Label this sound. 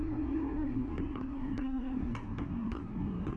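motorcycle engine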